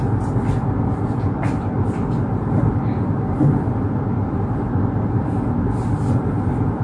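Steady low hum of a room air conditioner under a bedsheet being pulled and shaken over a bed, with a soft thump right at the start and another about three and a half seconds in.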